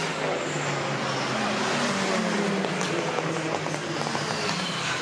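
A Honda Civic Type R TCR touring race car's turbocharged engine running hard at speed as it passes and pulls away into the corner, with a couple of short sharp cracks partway through and near the end.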